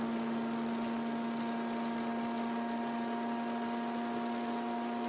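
Mazda RX-7 FD3S's twin-turbo rotary engine heard from inside the cabin, holding high revs at a steady pitch at speed, with a hiss of wind and road noise under it.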